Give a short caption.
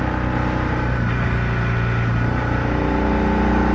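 BMW R1100R's air- and oil-cooled boxer twin engine, picked up by a microphone under the seat while riding.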